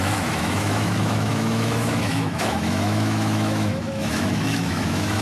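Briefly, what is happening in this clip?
Several demolition-derby minivan engines revving up and down as the vans reverse and ram, with a few sharp knocks of the vans' bodies colliding.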